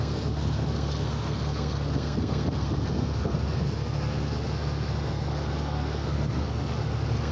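A fishing boat's engine running steadily at sea, under the rush of wind on the microphone and water along the hull.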